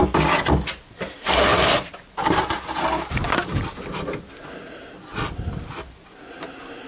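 A plastic basin knocking and scraping against a wooden board as it is shoved into place under a car's automatic transmission pan. There are several sharp knocks, a loud scrape a little over a second in, and then quieter handling with a couple of taps.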